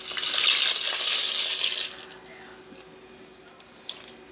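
Dry pasta shells rattling and clattering as they slide out of a bowl into a pot of simmering broth, for about two seconds. A couple of light knocks from a wooden spoon stirring the pot near the end.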